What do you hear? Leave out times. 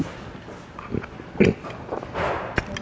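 Close-up eating sounds of a person slurping and chewing boiled chicken from a bowl.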